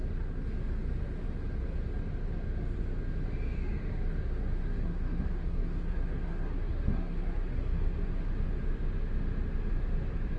Xindian Line (Taipei Metro), Taipei City - Xindian Line
from Taipower Building to Taipei Main Station, Sony PCM D50 + Soundman OKM II
Taipei City, Taiwan